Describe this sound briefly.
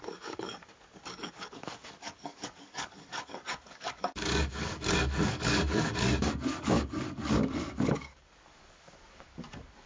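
Hatchet trimming the edge of a wooden board: runs of quick, sharp wooden knocks and scraping strokes in three bursts, with short pauses between them.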